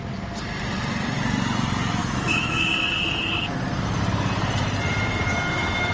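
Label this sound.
road traffic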